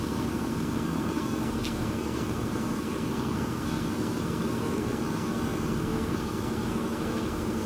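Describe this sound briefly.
Steady low background hum of room and equipment noise, with a few faint isolated clicks scattered through it.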